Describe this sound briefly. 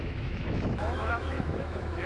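UH-60 Black Hawk helicopter running close by, its rotor beating steadily, with voices mixed in. The sound changes abruptly a few times where shots are cut together.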